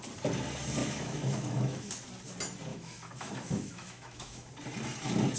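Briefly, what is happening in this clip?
Classroom bustle: many scattered knocks and clicks of desks, chairs and boards being handled, under a low murmur of students' voices.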